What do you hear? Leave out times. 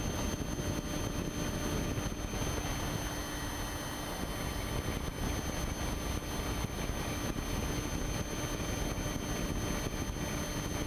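Onboard sound of a radio-controlled model plane in flight: its motor and propeller running at a steady pitch, under a heavy rush of wind over the camera.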